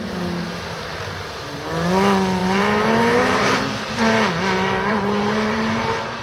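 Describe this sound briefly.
Porsche Cayman's flat-six engine revving up and falling back over and over as the car accelerates and brakes through a cone course.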